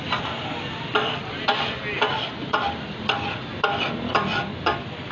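Metal spatulas striking and chopping on a large flat griddle (tawa), about two clacks a second, over the steady sizzle of meat frying: the rhythmic clatter that gives kata-kat (tak-a-tak) its name.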